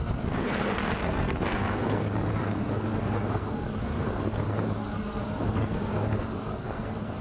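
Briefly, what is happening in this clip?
Drone's motors and propellers running steadily, heard through its onboard camera, with wind rushing on the microphone.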